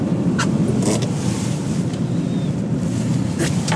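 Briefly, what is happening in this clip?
Steady low road and engine rumble of a slowly moving car, heard from inside the cabin.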